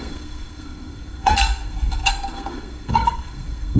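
Metal tongs clinking lightly against a small enamel pot on a gas burner where a silver coin is being heated: three faint clinks, the first and loudest about one and a half seconds in with a brief ring after it.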